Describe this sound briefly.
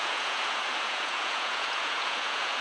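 Mountain stream rushing and cascading over rocks, a steady loud rush of water.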